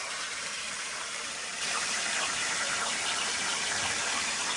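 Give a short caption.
CNC plasma cutter's torch hissing steadily as it cuts steel plate.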